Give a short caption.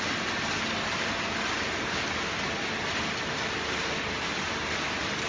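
Fully automatic horizontal hydraulic baling press running: a steady mechanical noise with a few held humming tones from its hydraulic power unit and motors.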